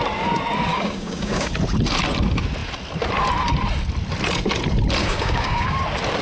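Shimano Steps E8000 e-bike mid-drive motor whining in short stretches as the rider pedals with assist, over the steady rumble of tyres on dirt and grass. Several sharp clatters of the bike jolting over bumps, about four in all.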